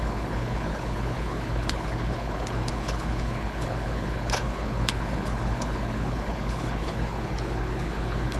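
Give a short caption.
Wood kindling fire in a small grill, crackling with a few sharp pops over a steady low hum.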